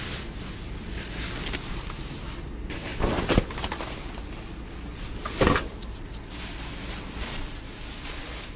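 Plastic trash bags and cardboard rustling and shifting as a gloved hand rummages through a dumpster, over a steady low rumble. Two sharper, louder sounds of the rummaging stand out about three and a half and five and a half seconds in.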